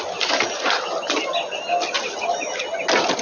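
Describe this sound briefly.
Wood cracking and knocking: about a dozen irregular sharp cracks spread out.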